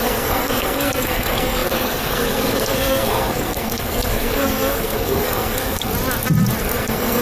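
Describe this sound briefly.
Insects buzzing steadily, a slightly wavering hum.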